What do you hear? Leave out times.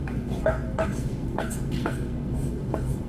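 Irregular light taps and clicks, many with a brief ring, over a steady low hum.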